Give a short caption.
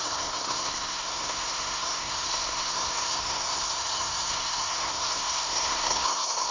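Bench machine for reworking a Bosch common rail injector valve seat running, its striker hammering the seat at a high, tripled striking rate.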